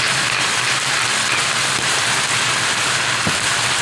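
Eel, onion wedges and curry sauce sizzling in a hot pan: a steady frying hiss with scattered small pops and a sharp tick about halfway through.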